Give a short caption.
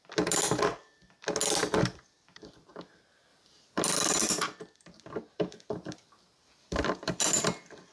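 Socket ratchet wrench clicking in about a dozen short bursts with pauses between, as the rusty nuts are backed off the bolt cutter's jaw-plate bolts.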